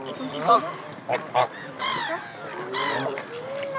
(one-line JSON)
{"title": "Rambouillet, France - An hour close to the birds on the Rondeau lake", "date": "2019-01-01 15:45:00", "latitude": "48.64", "longitude": "1.82", "altitude": "142", "timezone": "Europe/Paris"}